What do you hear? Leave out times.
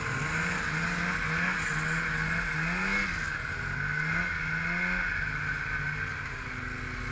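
Snowmobile engine running while the sled is ridden, its pitch climbing and dropping again and again as the throttle is worked, over a steady hiss.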